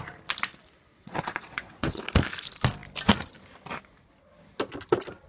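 A hammer striking and breaking thick ice off a motorcycle's frame and exhaust pipe: irregular sharp blows with the ice cracking and crunching and chunks clattering off, pausing briefly a little past the middle.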